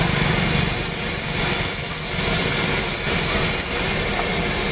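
Steady outdoor rush of wind on the microphone over a low engine and traffic rumble, with no distinct events.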